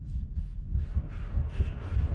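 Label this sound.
sound effects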